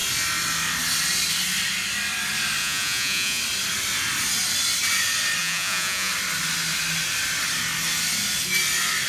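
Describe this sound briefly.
Evolution circular saw with a mild-steel abrasive blade cutting through steel street grating: a loud, steady high grinding hiss over the motor's low hum, which rises and dips slightly as the blade bites.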